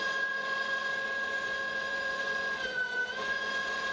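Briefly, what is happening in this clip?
Benchtop thickness planer running, with the shop vacuum on its dust hood: a steady high motor whine.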